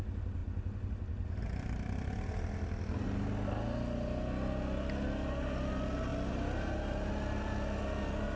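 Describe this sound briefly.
ATV engine running under load on a trail, most likely the rider's own CFMoto X8 V-twin.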